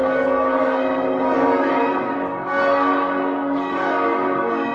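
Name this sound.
church bells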